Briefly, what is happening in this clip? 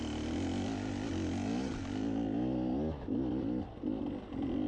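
Beta enduro motorcycle engine running hard and revving up and down in repeated throttle sweeps.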